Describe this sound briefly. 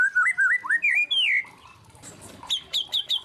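White-rumped shama giving its rattling 'kretekan' calls, the agitated call used to provoke other shamas. It makes long runs of very fast repeated notes.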